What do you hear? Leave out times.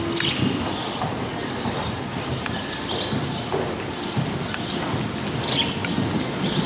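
A horse cantering on the sand footing of an indoor arena, its hoofbeats muffled by the sand. High bird chirps come at intervals, with a few sharp clicks.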